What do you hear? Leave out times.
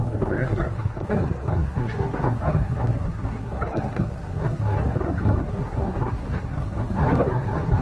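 Steady low rumble of a small boat at sea with wind on the microphone, scattered short knocks, and faint indistinct voices in the background.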